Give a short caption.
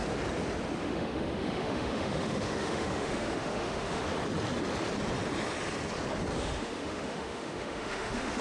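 Small sea waves breaking and washing up on a sandy beach, with wind buffeting the microphone.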